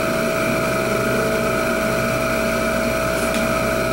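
Heavy wooden spinning top, about 4.5 pounds, spinning on its point in a shallow wooden dish: a steady, even hum.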